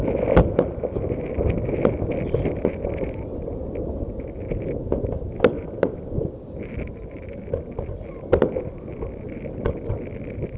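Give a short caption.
Aerial firework shells bursting overhead in a salute display.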